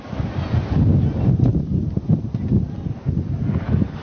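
Strong wind buffeting the camcorder microphone: an uneven low rumble that rises and falls in gusts.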